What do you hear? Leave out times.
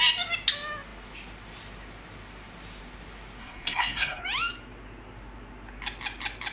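Pet parakeets squawking and chattering in short bursts, some as quick runs of repeated notes, with brief pauses between.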